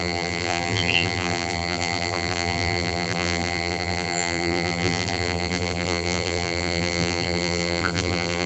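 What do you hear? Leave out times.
Steady high insect trill throughout, with a few short bird chirps late on.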